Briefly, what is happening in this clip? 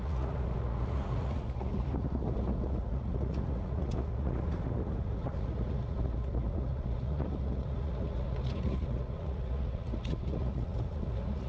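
Steady low wind rumble buffeting the microphone of a camera on a moving bicycle, over the hiss of tyres on pavement.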